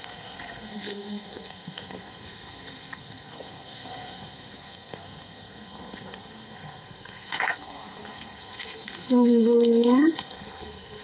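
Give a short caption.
Pan of noodles and cabbage simmering over a wood fire while a plastic spatula stirs it, with a few sharp clicks.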